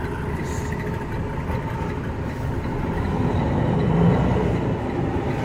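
Semi-truck's diesel engine running at low speed, heard from inside the cab as a steady low rumble with road noise, swelling slightly about three and a half seconds in.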